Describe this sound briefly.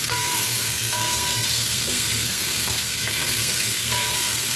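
Dried mushroom and bamboo shoot pieces sizzling in hot oil as a wooden spatula stirs them round the pan.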